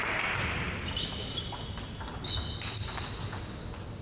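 Table tennis ball being struck back and forth in a rally: a series of sharp, ringing clicks off the bats and table, about one every half second, starting about a second in. Applause fades out during the first second.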